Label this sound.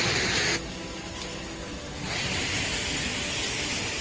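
steam locomotive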